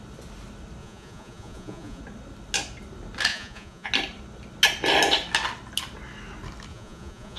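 Person drinking from a plastic cup: a handful of short gulping and slurping noises over about three seconds, the loudest about five seconds in, then a small tick near the end.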